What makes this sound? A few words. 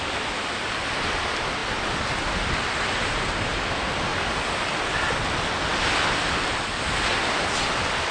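ocean waves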